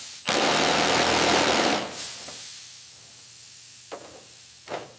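Cordless drill boring through thin aluminium sheet: a loud burst of motor and cutting noise starts about half a second in and lasts a second and a half, then runs on more quietly, with two short bursts near the end.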